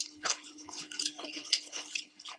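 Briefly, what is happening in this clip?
Close eating sounds: two people chewing tehari and working the rice with their fingers on their plates, making irregular small clicks and wet smacks. A faint steady hum lies under them.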